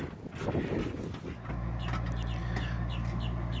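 A steady low mechanical hum sets in suddenly about one and a half seconds in and holds an even pitch.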